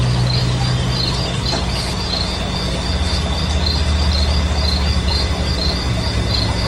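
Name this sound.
cricket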